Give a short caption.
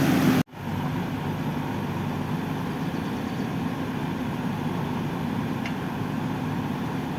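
JCB backhoe loader's diesel engine running steadily.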